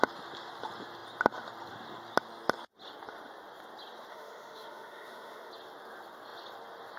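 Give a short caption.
Outdoor street ambience.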